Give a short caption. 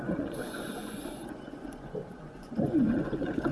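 Scuba diver's regulator breathing underwater.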